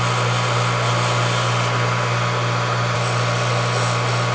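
Electric bench polisher running with a steady motor hum while a piston ring's gapped ends are deburred against it; a faint high hiss comes and goes twice as the ring edges are worked.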